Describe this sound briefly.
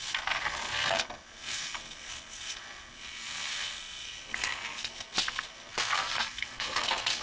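Scraping and rustling of a chimney inspection camera and its push rod rubbing along the flue walls as it is fed up through an offset. Small clicks run through it.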